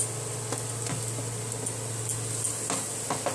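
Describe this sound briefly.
Banana-batter fritters deep-frying in a pan of hot oil: a steady sizzle with scattered sharp pops.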